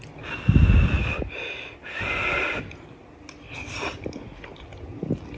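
A person breathing heavily through the nose while eating close to the microphone: three loud, hissy breaths about a second and a half apart, the first buffeting the mic, with faint mouth clicks from chewing between them.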